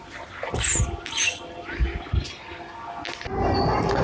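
A small bird chirps faintly twice, about a second in, over quiet outdoor background, with a soft click near the end.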